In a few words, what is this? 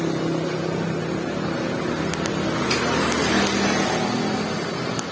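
engine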